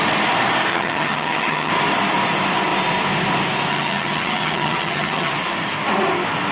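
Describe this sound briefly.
Electric food processor running steadily, grinding fava beans with onion and garlic into ta'meya (falafel) paste.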